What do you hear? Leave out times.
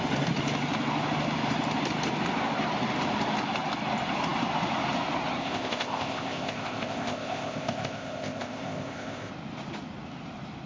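Miniature railway diesel-outline locomotive's engine running as it hauls its train past.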